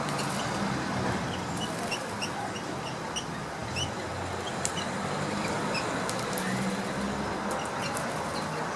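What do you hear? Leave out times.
Small garden birds calling with many short, high chirps and twitters, scattered through a steady outdoor background. Sharp clicks come here and there.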